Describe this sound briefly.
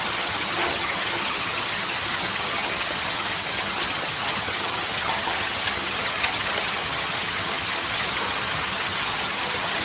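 Steady rain falling: an even hiss with a few scattered individual drop ticks standing out.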